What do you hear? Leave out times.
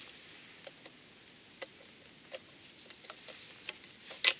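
Side-by-side double-barrelled shotgun being handled at the breech.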